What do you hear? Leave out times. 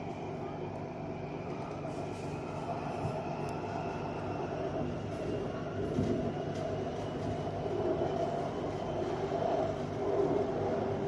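BTS Skytrain car running along the elevated track, heard from inside the car: a steady mechanical hum with running noise and a faint whine that slowly rises in pitch.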